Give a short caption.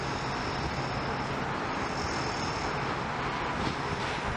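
Metro-North M8 electric multiple-unit trains running, a loud steady rumble of wheels and traction equipment.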